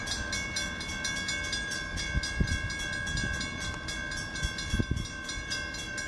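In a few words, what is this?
crossing bell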